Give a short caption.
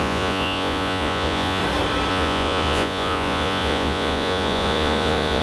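Claas Jaguar 970 forage harvester's MAN V8 diesel engine running loudly as the machine drives past at close range.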